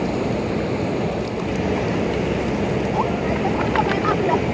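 Shallow river water running over a stony bed, a steady rushing, with faint voices briefly around three to four seconds in.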